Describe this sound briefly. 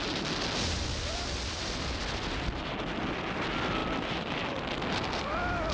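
Wind rushing hard over the microphone at speed in the front row of a B&M hyper steel roller coaster in motion. Riders' voices rise above it several times in held and falling yells and screams.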